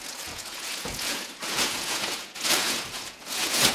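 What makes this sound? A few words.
plastic bag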